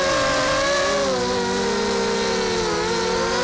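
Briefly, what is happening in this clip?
Brushless motors (Tiger 1806 2300KV) spinning 5x3 propellers on a mini H quadcopter in flight, heard from its onboard camera: a steady whine whose pitch rises and falls with throttle.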